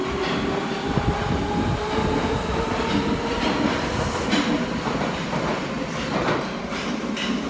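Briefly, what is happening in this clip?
Nagoya Municipal Subway Meijo Line train pulling out of an underground station.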